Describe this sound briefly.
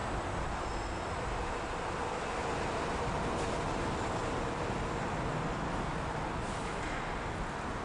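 MBTA commuter rail train running past on the tracks.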